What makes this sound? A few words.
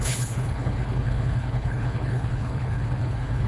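diesel engine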